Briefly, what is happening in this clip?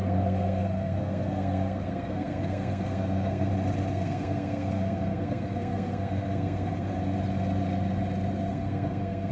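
Kubota DC-70 combine harvester's diesel engine running at a steady working speed as the machine cuts rice, a constant loud drone with a steady hum.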